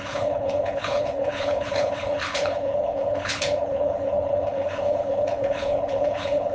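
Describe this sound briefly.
Small RC excavator's electric gear motors whining steadily while it works its arm and bucket, with irregular scrapes and gritty crunches as the bucket drags through sand.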